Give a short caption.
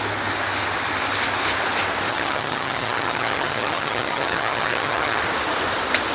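Steady rush of a fast-flowing river, an even whoosh of water with no pauses.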